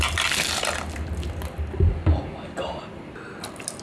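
Boiling water poured from an electric kettle into a glass baking dish of water, splashing most loudly in the first second, then thinning to a faint trickle.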